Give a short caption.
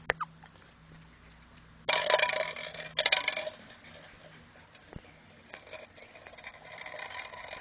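Newborn puppies squeaking and crying.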